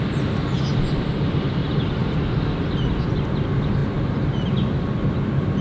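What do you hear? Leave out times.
Outdoor ambience.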